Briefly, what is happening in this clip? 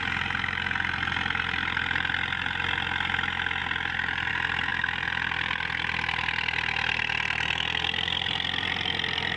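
Al-Ghazi tractor's diesel engine running steadily while the tractor drags a rear blade through sand.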